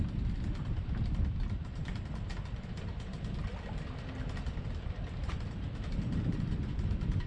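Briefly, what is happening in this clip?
Wind buffeting the microphone, a low rumble that rises and falls, over water lapping at the slipway, with scattered light clicks and knocks from work at the boat trailer.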